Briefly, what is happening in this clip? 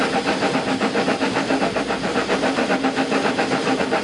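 SECR P class tank engine working steam on the move, heard from its footplate: a steady stream of rapid, even exhaust beats over the running noise of the train.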